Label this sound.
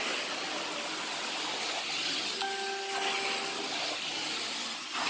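carpet cleaner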